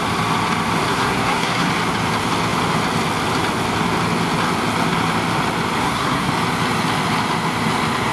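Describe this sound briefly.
A New Holland TM150 tractor running steadily under load, driving a trailed forage harvester whose chopper blows cut grass into a trailer.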